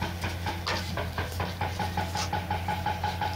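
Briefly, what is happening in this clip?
A motor running faintly.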